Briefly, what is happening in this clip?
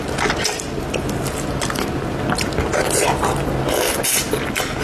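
Close-miked eating of marinated prawns: prawn shells cracking and crackling as they are peeled by hand, with wet chewing and sucking on the prawn meat.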